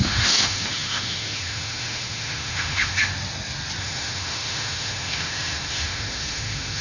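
Muscovy ducks giving a few short, soft calls about two and a half seconds in. Near the start there is a brief louder rustle.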